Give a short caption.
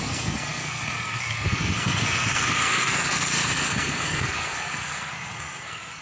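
Motorcycle traffic passing on a road.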